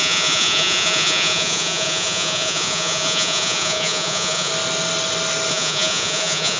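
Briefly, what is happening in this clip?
Crankshaft grinding machine running, its grinding wheel lightly grinding a crankshaft main bearing journal under coolant.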